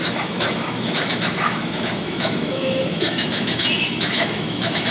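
Sharpie permanent marker writing on a kraft-paper gift tag: faint, short, irregular scratchy strokes as the letters of a name are written.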